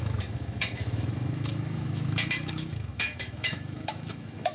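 A metal spatula clinks and scrapes on a large flat griddle in a series of sharp, ringing taps, over a steady low mechanical rumble.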